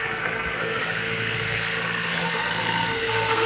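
Tractor engine running steadily as it pulls a laser land-leveller through tilled soil, with a steady whine over the engine note; the sound grows slowly louder toward the end.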